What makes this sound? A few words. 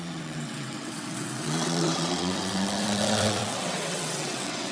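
diesel truck engine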